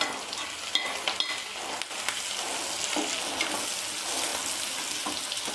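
Chopped tomatoes hitting a hot pan of lightly fried onions in butter and oil, with knocks and scrapes of a wooden spatula at first. A steady sizzle then builds as they are stirred.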